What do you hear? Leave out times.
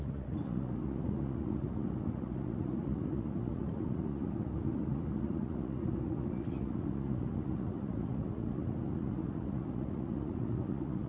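Steady low rumble of a Boeing 787-9 airliner cabin in cruise flight: airflow and engine noise with no change in pitch or level. A few faint clinks of cutlery against the plate sound through it.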